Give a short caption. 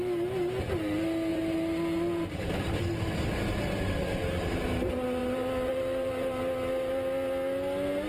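Mazda RX-7 time-attack race car's engine at full racing pace, heard from inside the cabin. The note climbs under hard acceleration, drops sharply at gear changes and falls away under braking, again and again.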